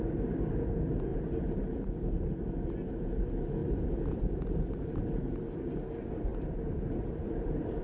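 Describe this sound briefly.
Steady wind rumble over a racing bicycle's action-camera microphone at speed, mixed with tyre and road noise.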